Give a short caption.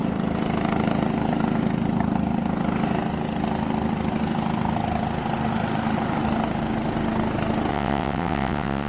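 Airbus EC145 medical helicopter flying in on its approach to land.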